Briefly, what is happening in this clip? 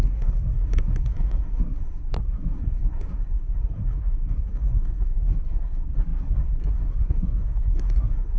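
Car driving, with a steady low rumble of engine and tyres and scattered sharp ticks throughout.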